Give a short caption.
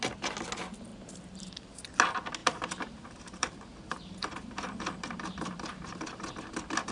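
Small metal battery terminal bolts clinking and rattling in the hand as they are fitted to a battery's terminal posts: a run of light metallic clicks.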